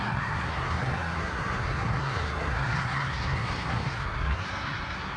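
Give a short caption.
Road traffic passing.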